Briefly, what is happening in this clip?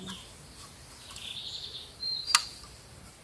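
Forest birds calling, short descending whistled notes repeated throughout.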